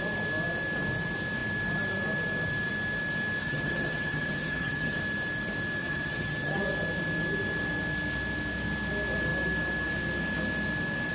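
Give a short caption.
Automatic carpet washing machine running steadily with a carpet feeding through its rollers and brushes: an even motor drone with a constant high-pitched whine over it.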